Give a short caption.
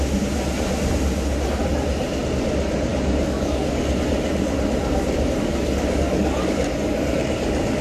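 Diesel-hauled passenger train running steadily, heard from one of its coaches: a constant low drone from the diesel locomotive over the rolling noise of the coaches on the rails.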